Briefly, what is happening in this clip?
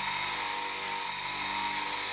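Bench grinder running, its spinning wheel grinding against a thin piece of a rusty old iron pocket knife.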